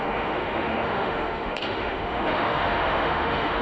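Steady outdoor rushing noise at a baseball field, a little louder in the second half, with one sharp high click just under two seconds in.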